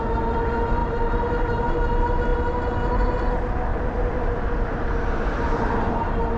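Steady whine from an Ariel Rider Kepler e-bike's hub motor at an even cruising speed, over a constant low rumble. A brief rise of hiss comes about five seconds in.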